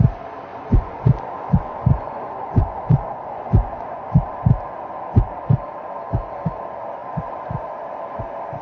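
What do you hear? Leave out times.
Film soundtrack heartbeat effect.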